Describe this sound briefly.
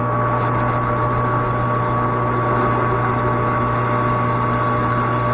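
Metal lathe running steadily while a grooving tool cuts a slot, a constant high whine over a low hum.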